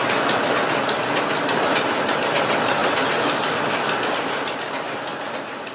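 Miniature motor-driven flour mill running and grinding, with a steady fast rattling clatter that fades away over the last two seconds.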